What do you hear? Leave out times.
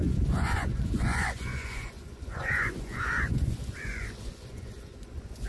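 A flock of crows cawing.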